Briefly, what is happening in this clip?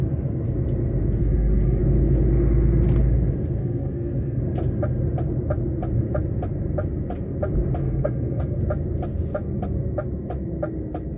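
Truck engine running with road rumble, heard from inside the cab while driving.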